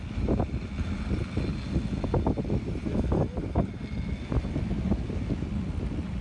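Car of the Lynton & Lynmouth Cliff Railway, a water-balanced funicular, running down its steep track: a steady rumble with frequent knocks and clatter from the wheels on the rails, and wind buffeting the microphone.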